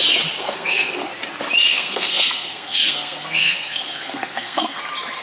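Young macaque giving a series of short, high-pitched squeals and cries, about one or two a second, the loudest near the start.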